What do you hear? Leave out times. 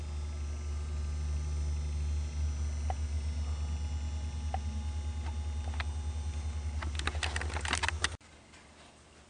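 A steady low hum.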